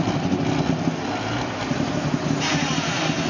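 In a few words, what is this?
air horn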